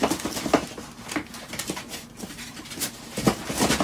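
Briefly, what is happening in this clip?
Small dogs' paws and claws pattering and tapping irregularly on a fabric mat and a plastic pee tray as they move about.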